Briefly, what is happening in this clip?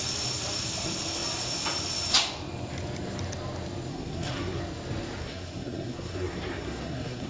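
Electric rack railcar of the Monte Generoso railway running, heard from inside.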